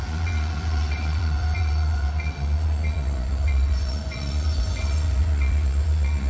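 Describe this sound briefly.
CN diesel freight locomotives rumbling slowly past, their engines running heavily.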